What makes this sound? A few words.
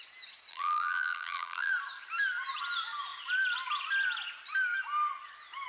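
birds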